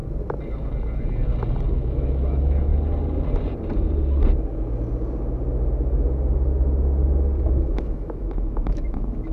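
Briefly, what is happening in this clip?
Car engine and road noise heard from inside the cabin while driving, a steady low rumble whose engine note shifts up and down in steps with speed and gear changes, with a few short knocks from the road.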